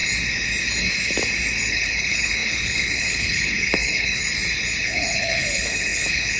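Steady chorus of crickets and other night insects, a constant high-pitched trilling, with a faint short falling call about five seconds in.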